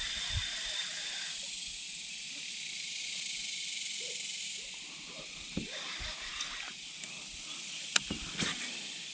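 Steady high-pitched outdoor hiss, with a few sharp ticks near the end.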